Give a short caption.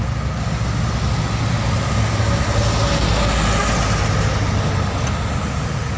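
Road traffic.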